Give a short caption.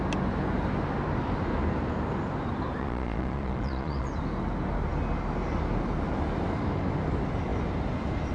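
Steady town traffic hum from the road beside the bridge.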